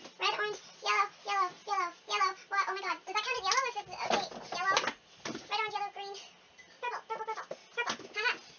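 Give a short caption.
A young woman's voice talking quickly in short bursts, calling out book colours under time pressure, with a few sharp knocks from books being pulled off and set on a shelf.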